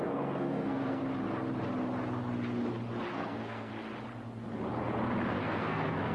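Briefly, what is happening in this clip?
Avro Lancaster bomber flying low overhead: the continuous drone of its four Rolls-Royce Merlin piston engines and propellers, the pitch shifting as it passes.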